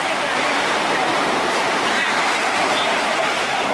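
Small waves breaking and washing up on a sandy beach: a steady, even rush of surf.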